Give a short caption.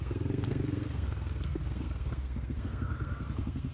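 Trail motorcycle engine running under way.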